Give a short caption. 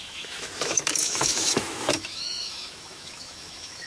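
Fishing gear handled in a small boat: a spinning reel being wound in.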